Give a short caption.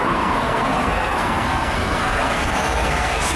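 Road traffic passing close by: cars and a van driving past.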